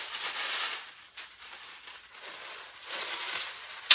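Paper wrapping rustling and crinkling as a wig is unwrapped and lifted out, in two spells: one in the first second and another shorter one about three seconds in.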